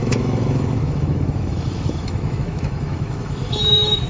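A motor vehicle's engine running close by, a steady low rumble that thins out after about a second and a half, with a short high tone near the end.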